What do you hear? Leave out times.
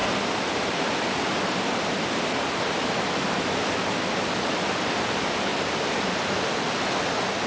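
A mountain stream cascading over boulders: a steady, loud rush of water that does not change.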